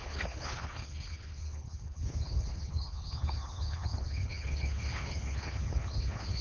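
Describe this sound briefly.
Tropical forest insects with a steady high-pitched drone, and runs of quick repeated chirps starting and stopping throughout, over a low steady rumble.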